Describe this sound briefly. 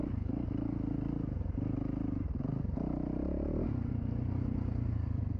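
2019 Yamaha YZ450FX's single-cylinder four-stroke engine under way on a dirt trail, its note rising and falling again and again as the throttle is opened and shut.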